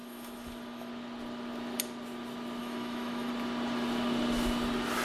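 An electric machine motor running with a steady hum that slowly grows louder. A single sharp metallic click about two seconds in.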